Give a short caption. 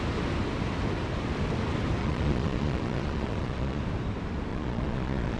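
Steady rush of rough surf washing against the rock wall, with wind noise on the microphone.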